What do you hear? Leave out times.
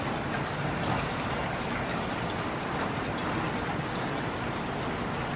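Demolition excavator at work on a brick building: steady diesel engine rumble under a rushing clatter of crumbling masonry, with a few small knocks of falling debris.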